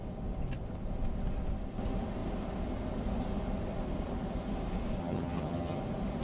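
Car driving, a steady low rumble of engine and road noise heard from inside the cabin, with a few faint clicks.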